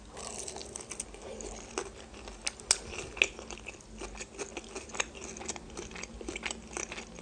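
Close-miked chewing of a sushi roll: wet mouth sounds with a run of many small crisp clicks and crunches.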